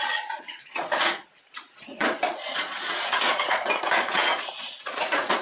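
Metal spoon scraping and clinking against a serving dish of thick doce de leite, a series of sharp strokes.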